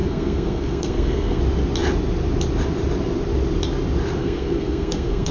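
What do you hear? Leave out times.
Computer mouse clicking, about seven sharp clicks at uneven intervals, over a steady low hum.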